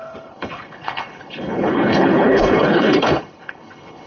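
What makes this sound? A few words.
sliding door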